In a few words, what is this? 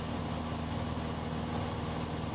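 light aircraft engine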